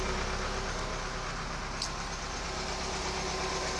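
A steady mechanical drone with a constant low hum and one held tone, like a motor or engine running at an even speed.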